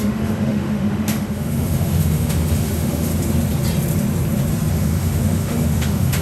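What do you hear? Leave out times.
A steady low drone of commercial kitchen equipment.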